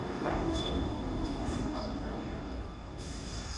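R68-family New York City Subway train pulling into an underground station and slowing: a steady rumble of wheels on rail that slowly fades as the train slows, with several short high-pitched squeals as it brakes.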